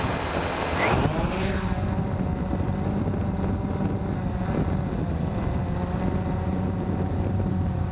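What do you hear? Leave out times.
Blade 350 QX2 quadcopter's motors and propellers.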